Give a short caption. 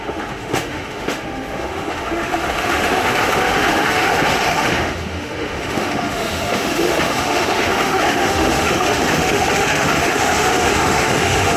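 Class 50 diesel locomotive 50015's English Electric 16-cylinder engine working under power as it hauls the train, heard from an open carriage window along with wheel-on-rail noise.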